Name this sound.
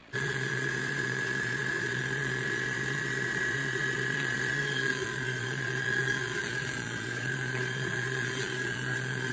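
juicer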